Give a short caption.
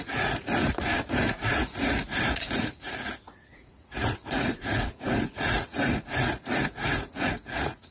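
Hand pruning saw cutting through a green bamboo culm in quick, even back-and-forth strokes.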